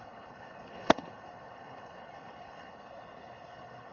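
A single sharp crack of a cricket bat striking the ball, about a second in, over steady background noise.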